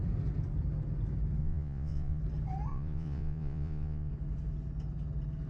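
Tyne and Wear Metrocar (Class 599/994) running on the rails, heard from inside the front of the car: a steady low traction hum over wheel-and-track rumble, with a brief rising squeak about two and a half seconds in.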